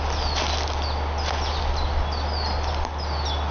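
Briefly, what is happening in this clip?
Small woodland birds singing and twittering, with a few sharp clicks and rustles from close by.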